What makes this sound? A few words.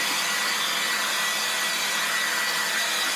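hair dryer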